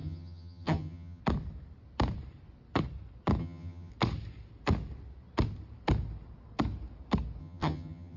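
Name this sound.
branch on canvas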